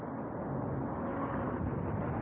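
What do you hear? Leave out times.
Steady low rumble of city street noise.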